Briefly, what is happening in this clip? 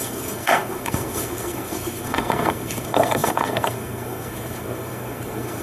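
Small polishing pad rubbing over the faces of a 3D-printed resin diamond in short, irregular strokes at a fine #60000 grit, with a few sharp clicks from the pad and stone being handled.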